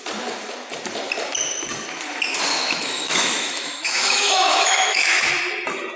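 Badminton rally: rackets striking the shuttlecock and shoes squeaking and scuffing on the court floor, with echoing voices in a large hall.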